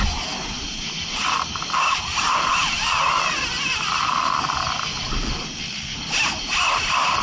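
Night insects chirring in a steady chorus, with a buzzing that comes and goes in short bursts.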